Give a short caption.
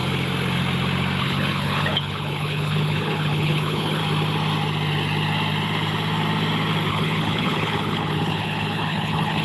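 John Deere 5045D tractor's three-cylinder diesel engine running steadily while it drives through deep paddy-field mud on cage wheels.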